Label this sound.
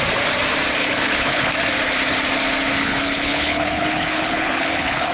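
car engine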